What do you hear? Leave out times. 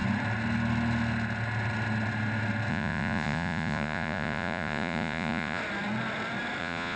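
Naturally aspirated small-block Chevy V8 of a sand drag jeep running at low, steady revs as the jeep drives slowly, with an even engine drone.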